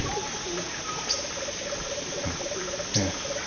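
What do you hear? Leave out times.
Forest ambience.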